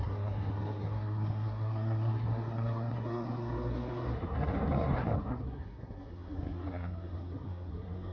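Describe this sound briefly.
Motorcycle engine running on the road, its pitch climbing slowly as the bike gathers speed.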